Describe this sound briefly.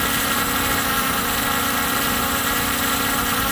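Hubsan X4 H501s quadcopter's brushless motors and propellers whining in flight, heard up close from a camera on the drone.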